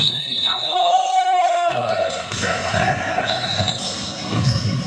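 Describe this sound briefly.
Live basketball game sounds in a gymnasium: a basketball bouncing on the hardwood court, sneakers squeaking, and players calling out, all with the echo of a large hall.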